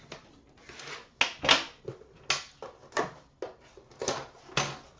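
A cardboard card box and the metal tin from a 2015-16 Upper Deck The Cup hockey box being handled and set down: an irregular run of knocks, clicks and short scrapes, the loudest about one and a half seconds in.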